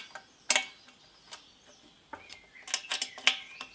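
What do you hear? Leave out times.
Scattered sharp metallic clicks and clinks from a screwdriver and perforated aluminium table plates being handled on a bead roller.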